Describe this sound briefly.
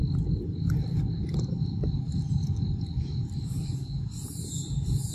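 Steady high-pitched insect drone, as of crickets, over a low rumble.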